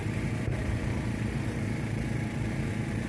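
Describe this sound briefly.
Fireworks going off.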